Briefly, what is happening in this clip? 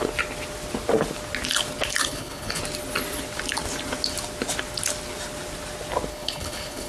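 Close-miked chewing of a cream-filled pastry with a crumbly streusel-like topping: crunchy, crackly mouth sounds with many sharp clicks, over a faint steady hum.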